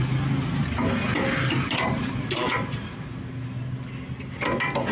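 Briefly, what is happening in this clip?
Several sharp metallic clinks and knocks as steel parts of a dump truck's planetary wheel hub are handled and pulled apart, over a steady low machine hum.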